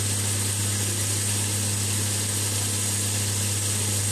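A steady low machine hum with an even hiss above it, unchanging throughout.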